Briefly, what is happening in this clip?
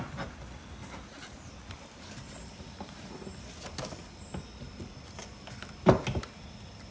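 Hands working on winch hardware.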